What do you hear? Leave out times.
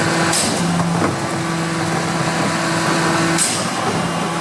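Rear-loading garbage truck's hydraulic bin lifter tipping a plastic wheelie bin into the hopper.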